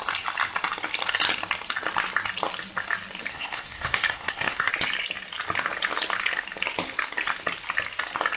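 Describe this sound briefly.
Chicken wings pan-frying in shallow hot oil in a skillet.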